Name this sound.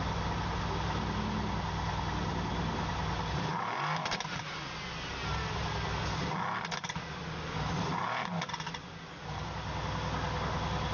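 car exhaust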